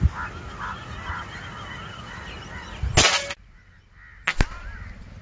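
Birds calling in the background, then about halfway through a single sharp .177 air rifle shot. A moment later come two quick sharp cracks close together, followed by a sound that fades away over about a second.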